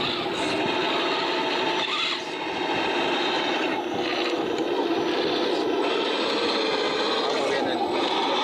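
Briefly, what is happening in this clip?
Overlapping voices of several people talking at once, with the faint whine of the electric motor of an RC rock crawler as it climbs rock.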